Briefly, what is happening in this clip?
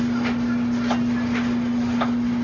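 A kitchen knife chopping an onion on a wooden cutting board: irregular, separate taps of the blade against the board. A steady low hum runs underneath.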